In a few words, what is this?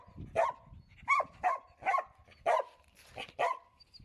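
dog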